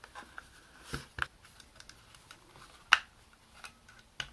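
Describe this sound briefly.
Back panel of a Sony MZ-N707 MiniDisc Walkman being handled and pressed onto its chassis by hand: scattered faint clicks and snaps.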